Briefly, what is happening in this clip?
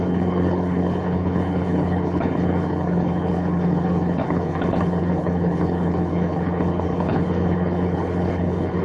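Snowmobile engine running at a steady cruising speed over snow, with occasional sharp knocks as the machine rides over bumps.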